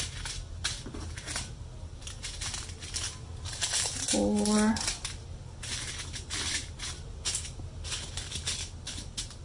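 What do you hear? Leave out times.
Small plastic bags of diamond-painting resin drills crinkling and rustling in short irregular spells as they are picked up, sorted and set down.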